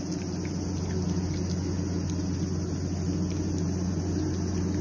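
Steady low mechanical hum, like a running engine. Faint small clicks of a cat chewing wet food from a metal bowl sit on top.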